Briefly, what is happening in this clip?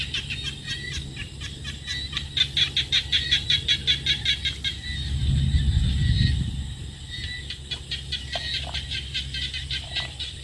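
Rice-field ambience of small calling animals.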